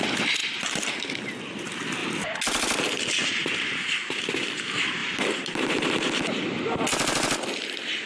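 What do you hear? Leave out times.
Belt-fed 5.56 mm M249 light machine gun firing short automatic bursts.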